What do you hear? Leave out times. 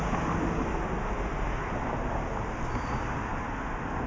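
Street traffic.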